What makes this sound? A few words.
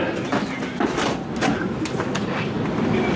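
wind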